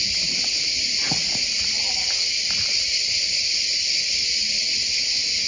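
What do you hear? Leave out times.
Steady shrill chorus of insects: a continuous high buzz with no pauses or rhythm.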